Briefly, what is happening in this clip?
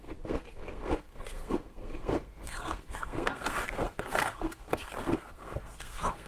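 Close-miked crunching and chewing of shaved ice dusted with matcha powder, a dense, continuous run of crisp crunches as the ice is bitten and chewed.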